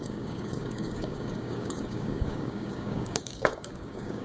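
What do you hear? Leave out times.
Scattered light clicks and taps of a pencil being batted across a wooden tabletop by a cat's paws.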